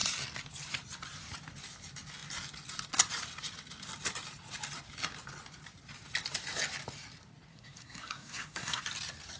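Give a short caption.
Cardboard and paper packaging rustling, crinkling and tearing as a coiled braided cable is unwrapped from its paper sleeve.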